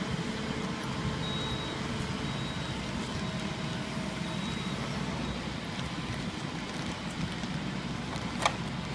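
Diesel engine of a wheeled excavator running steadily at idle, a continuous low rumble.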